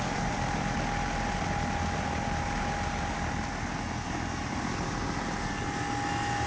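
A 2008 York Olympian 4-ton central air conditioner condensing unit running steadily just after switching on. Its Bristol compressor hums and its condenser fan rushes, with a clear steady tone over them.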